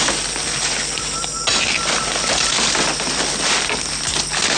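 Dry leaf litter and undergrowth rustling and crackling as someone pushes through forest brush, the crackles growing denser about one and a half seconds in, over a steady high chirr of insects.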